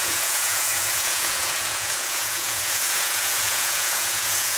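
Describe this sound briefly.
Chopped green chilies and shallots frying in oil in a wok, a steady sizzle, with a silicone spatula stirring and scraping through them.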